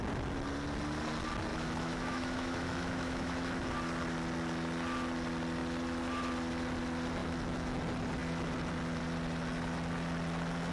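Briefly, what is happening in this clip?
Rotax 503 two-cylinder two-stroke engine of a Challenger 2 ultralight running on a ground run-up, turning its propeller.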